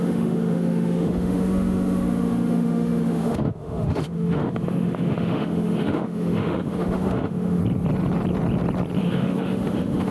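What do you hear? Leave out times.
Polaris 850 Assault snowmobile's two-stroke twin engine running at a steady pitch under way.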